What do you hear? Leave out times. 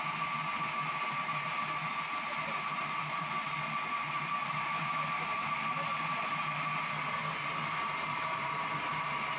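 Large sawmill band saw running as its blade cuts lengthwise through a big log: a loud, steady machine whine that holds throughout.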